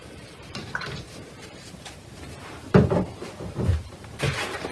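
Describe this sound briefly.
Knocks and rustling from objects being handled on a tabletop.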